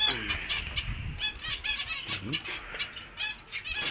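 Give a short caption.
Zebra finches calling in a cage, a dense stream of short high chirps, with wings fluttering as a nest basket is handled among them.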